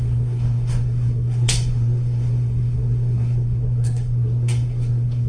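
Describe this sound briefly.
Wall light switches clicking off.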